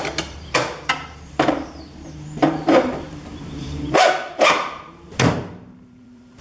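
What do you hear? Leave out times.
Assorted metal and plastic objects being struck and tapped one after another to sample their sounds: a string of sharp knocks and clanks, several ringing briefly with a low pitched tone.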